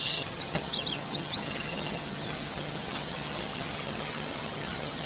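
Open-country ambience: a steady hiss like wind over a field, with birds chirping, a few high calls and a quick trill in the first two seconds and a run of rapid small chirps about five seconds in. A soft thump near the end.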